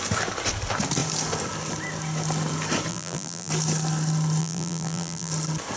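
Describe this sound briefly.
Footsteps of people walking on dry ground and through dry bush, a loose run of irregular steps and crunches.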